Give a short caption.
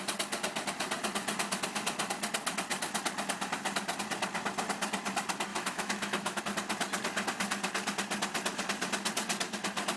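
Steam traction engine working hard under load pulling a gang plow, its exhaust beating in a rapid, steady rhythm.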